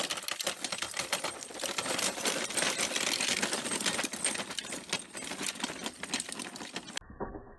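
Dog cart and harness hardware rattling and clinking as the harnessed dog walks and turns on grass: a dense run of quick clicks that breaks off about seven seconds in.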